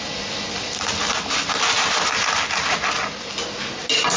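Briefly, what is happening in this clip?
A kitchen knife sawing through a pan-fried flour-tortilla burrito on a plastic cutting board.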